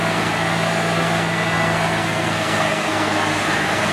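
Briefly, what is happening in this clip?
Heavy diesel engine of a truck crane running under load while it hoists.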